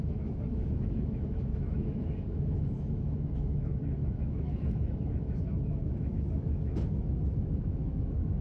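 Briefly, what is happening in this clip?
Inside a moving Class 455 electric multiple-unit train: a steady low rumble of wheels and running gear on the track, with occasional short sharp clicks.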